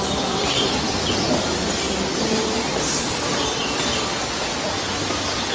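Woodland ambience: short high animal calls, chirps repeating about every three seconds over a steady background hiss.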